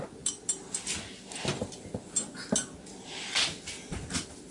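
Scattered light knocks and clicks of the phone being handled and propped up on a kitchen counter, with two sharper knocks about two and a half and three and a half seconds in.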